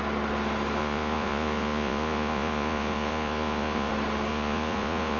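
Cessna 172's engine and propeller droning steadily in flight, heard inside the cabin, with a steady low hum running through it.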